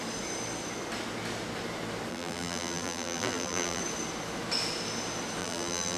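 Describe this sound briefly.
Wheels of the Cassiopeia sleeper train's E26-series coaches squealing against the rails as the train is pushed slowly over curved pointwork.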